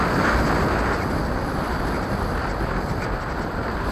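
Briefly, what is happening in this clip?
Rushing wind and propeller noise heard from a camera on board an RC airplane in flight.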